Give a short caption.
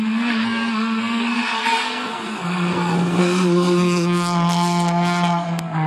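Small front-wheel-drive rally cars (Peugeot 106, 206 and Citroën Saxo) driven flat out. Their engines rev hard, with the pitch climbing and dropping sharply at each gear change and lift-off, as several cars pass one after another.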